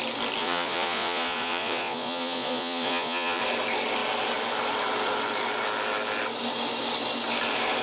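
Harbor Freight drill press running a router bit, the spinning bit cutting into the edge of a wooden spoon blank fed by hand. The steady motor-and-cutting noise changes in strength a few times as the blank is moved against the bit.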